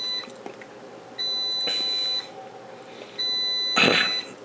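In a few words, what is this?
air fryer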